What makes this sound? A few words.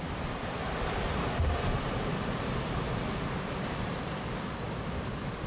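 ocean waves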